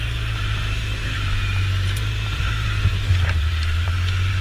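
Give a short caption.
Polaris Ranger 6x6 side-by-side's engine running steadily as it crawls over bumpy tussock ground, its low drone shifting a little in pitch as the throttle changes. A few sharp knocks and rattles come as the vehicle jolts over the hummocks.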